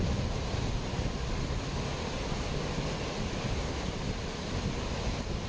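Steady rush of a cascading mountain waterfall and stream, with wind buffeting the microphone as a fluttering low rumble.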